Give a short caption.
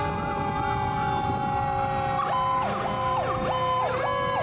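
Several fire truck sirens sounding together as the trucks pass.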